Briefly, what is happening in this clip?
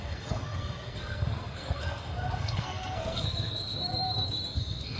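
Basketball dribbling on a hardwood gym floor, with players' and spectators' voices echoing around a large hall.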